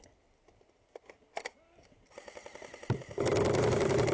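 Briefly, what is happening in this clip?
Airsoft electric rifle firing full-auto right at the microphone.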